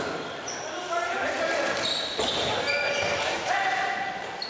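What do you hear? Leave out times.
Floorball played in an echoing sports hall: players shouting and calling, with frequent sharp clacks of sticks against the plastic ball.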